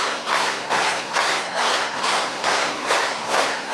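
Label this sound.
crowd clapping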